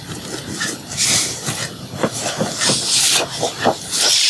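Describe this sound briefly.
Paper being handled and slid across a craft mat: a string of short rustles and scrapes with small taps.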